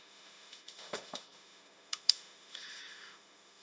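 A few small sharp clicks and knocks of switches and handling as the room light goes off and a black light comes on, the sharpest about two seconds in, followed by a short rustle.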